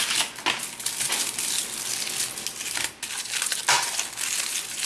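Packaging of a Lindt 70% dark chocolate bar being opened: the cardboard box is handled and the foil inner wrapper crinkles and crackles continuously, with a few sharper snaps.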